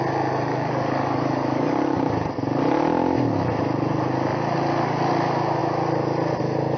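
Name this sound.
ATV engine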